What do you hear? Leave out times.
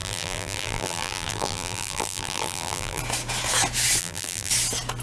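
Stiff cardstock being folded and creased by hand along its score lines: scattered paper rustles and rubbing with a few sharp crackles, over a steady low hum.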